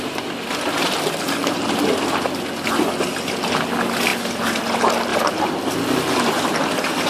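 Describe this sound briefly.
Toyota Land Cruiser 4.5 VX engine running at low revs as the truck crawls through mud, its note rising and falling with the throttle, over the tyres squelching and splashing through mud and water.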